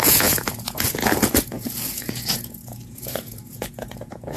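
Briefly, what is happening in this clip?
Packaging of a Disney Doorables toy being torn and crinkled by hand in quick, irregular bursts, the sound of an attempt to open it without scissors.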